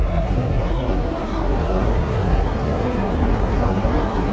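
Steady low rumble and hiss of a Brompton folding bike rolling over a station floor, picked up through its handlebar-mounted camera.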